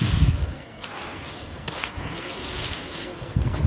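Dry, sun-cured cut grass and weeds rustling crisply as a metal hand tool rakes through the pile in a few strokes. The crisp sound is the sign that the grass is fully dry and ready to burn.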